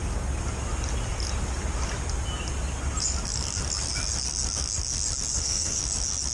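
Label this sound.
insect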